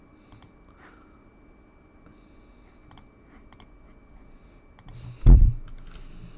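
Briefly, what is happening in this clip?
Typing on a computer keyboard.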